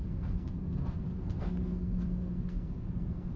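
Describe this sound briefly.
Steady low drone of the ship's engine machinery carried through the hull into a lower deck below the waterline, with a strong constant hum. A few light clicks and taps are scattered through it.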